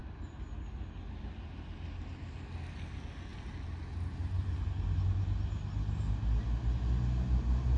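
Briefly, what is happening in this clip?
Regional multiple-unit train approaching along the platform.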